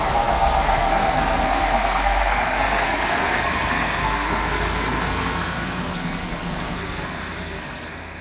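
Street traffic: a heavy dump truck's engine running as it passes, over steady road noise. The whole sound fades slowly away over the last few seconds.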